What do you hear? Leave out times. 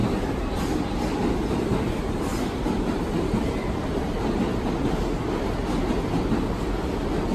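New York City subway train running on the track.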